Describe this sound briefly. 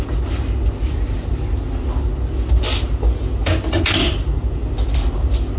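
Kitchen utensils and cutlery being set down and handled at a stainless-steel sink while dishes are dried by hand: a few sharp clinks.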